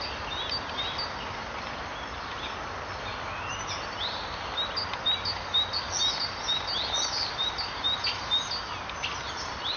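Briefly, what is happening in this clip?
Birds singing outdoors, repeating short high chirps, denser in the last part.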